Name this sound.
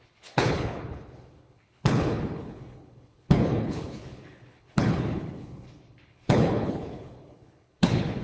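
sledgehammer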